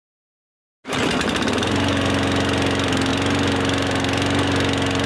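Lawnmower engine running loudly and steadily. It starts abruptly about a second in and cuts off suddenly near the end.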